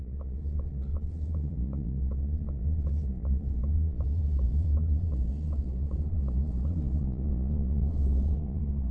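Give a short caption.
Steady low road and engine rumble inside a moving car's cabin.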